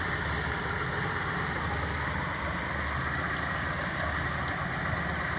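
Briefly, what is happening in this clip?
A pontoon boat's motor running steadily while underway, under an even rush of wind and water.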